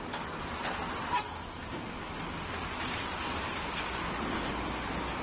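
Scania K360iB coach's diesel engine running low and steady as the bus pulls away, with a brief sharp blip about a second in.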